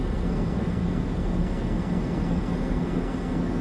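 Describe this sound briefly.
Wind buffeting the microphone over the rush of the ferry's wake, with a low rumble.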